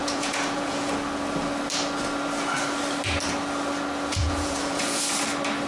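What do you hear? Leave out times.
A person shifting on a sofa bed and getting up.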